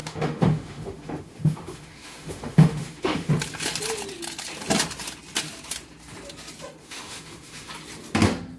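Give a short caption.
Knocks and clatters of a microwave oven being loaded.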